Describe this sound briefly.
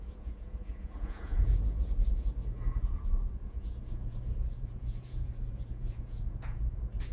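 Rubber tyre rubbing and scraping against a wheel rim as it is worked by hand onto a tyre-changing machine, in irregular strokes.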